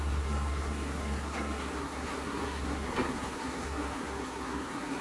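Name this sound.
hum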